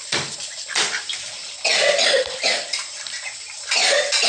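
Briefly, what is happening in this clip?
Domestic ducks quacking: several short harsh bursts of quacks.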